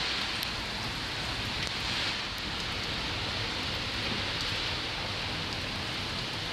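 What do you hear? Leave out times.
Rain falling steadily, an even hiss of drops on the street and surrounding surfaces.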